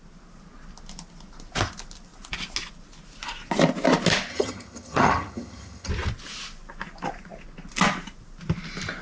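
Kitchen handling sounds: a metal spoon scraping and clinking against a cocoa tin and a plastic bowl, with a string of sharp knocks as containers are set down on the countertop. The loudest knock comes about five seconds in, another near the end.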